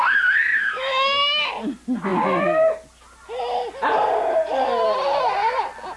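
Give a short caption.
A baby squealing and laughing in high-pitched bursts that rise and fall in pitch.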